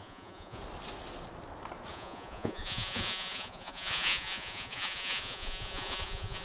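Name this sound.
paper and foil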